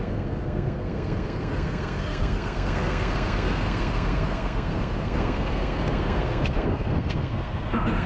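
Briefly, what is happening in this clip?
Diesel engine of a de-icing truck running at idle, a steady low rumble, with a few sharp clicks over it.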